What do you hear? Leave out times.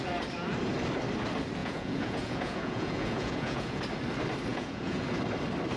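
Container freight train passing close by, its flat wagons rolling in a steady rush of wheel noise with clickety-clack over the rail joints.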